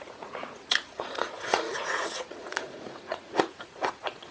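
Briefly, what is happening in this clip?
Close mouth sounds of eating spicy chicken wings by hand: irregular wet biting, chewing and lip-smacking clicks.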